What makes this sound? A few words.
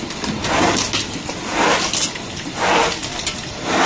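broom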